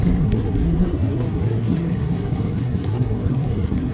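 Engines of off-road race vehicles idling: a steady low drone with a faint wavering tone above it.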